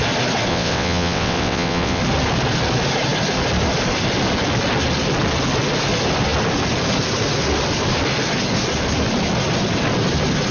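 Tank-car freight train rolling at speed, heard from on board the train: a loud, steady din of steel wheels on the rails and the wagons rattling.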